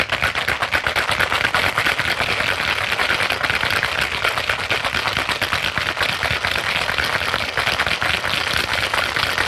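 Ice cubes rattling fast inside a metal cocktail shaker tin as a cocktail is shaken hard, a steady, rapid clatter that does not let up.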